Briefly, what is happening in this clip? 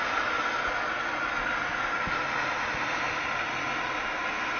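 MAPP gas blowtorch running, its flame giving a steady, even hiss.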